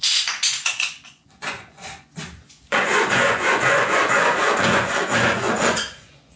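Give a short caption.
Handsaw cutting through a wooden batten in quick back-and-forth strokes, in two runs.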